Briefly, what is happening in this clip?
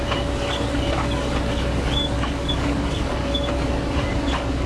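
Grimme Ventor 4150 self-propelled potato harvester running while lifting a crop: a steady mechanical drone with a constant whine and a regular ticking of the machinery.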